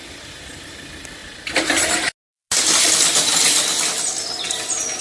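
Level-crossing warning bell ringing rapidly as the crossing activates, its red lights on ahead of the barriers lowering. The sound drops out completely for a moment before the ringing.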